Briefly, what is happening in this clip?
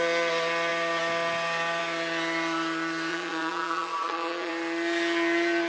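15 cc O.S. engine of a 2 m radio-controlled biplane running in flight.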